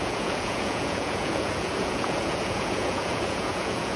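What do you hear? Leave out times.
River water flowing, a steady, even rush that does not change.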